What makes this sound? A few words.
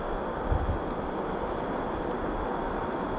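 outdoor ambience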